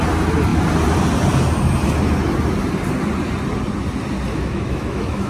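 Steady outdoor background noise with a low rumble that swells slightly about a second or two in, then eases.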